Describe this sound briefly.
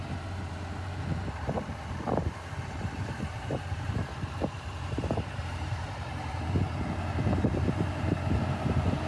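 Engine of a John Deere 6000 sprayer idling with a steady low hum.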